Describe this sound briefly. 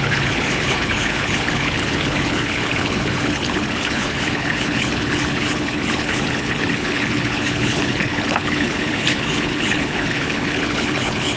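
Water trickling and splashing steadily into a backyard fish pond.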